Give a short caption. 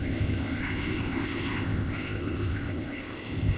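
Long diesel-hauled freight train rolling past close by, a steady heavy low rumble.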